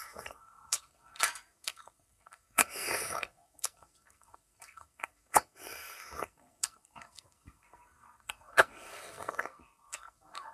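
Close-miked eating of snail curry by hand: wet slurping and sucking from the fingers, chewing and lip smacks. Four longer slurps come about three seconds apart, with many sharp wet clicks between them.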